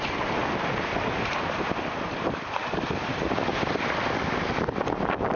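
Wind buffeting the microphone, with the wash of shallow sea water at the shoreline beneath it.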